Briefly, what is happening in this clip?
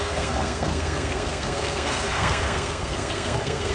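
Chicken pieces simmering in oil and tikka masala sauce in a frying pan, a steady soft sizzle and bubbling from the liquid in the pan.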